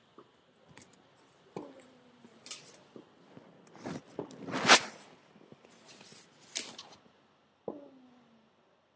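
Tennis rally: racket strikes on the ball, two of them about one and a half and seven and a half seconds in followed by a player's grunt that falls in pitch, with fainter hits and bounces in between. The loudest sound is a short noisy burst a little past the middle.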